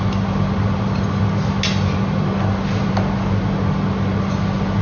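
Steady low hum of kitchen ventilation, with a few light clinks of a spoon against a pan and plate. The sharpest clink comes about two seconds in.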